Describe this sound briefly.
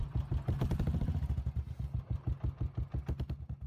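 Royal Enfield single-cylinder motorcycle engine running with its steady low thump as the bike is ridden.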